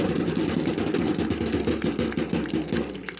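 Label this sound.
crowd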